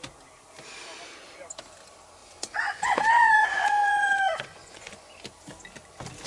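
A rooster crowing once, about two and a half seconds in: a long crow that rises, holds its pitch and drops off at the end.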